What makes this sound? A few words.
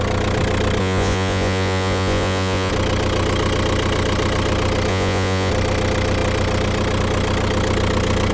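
diesel engine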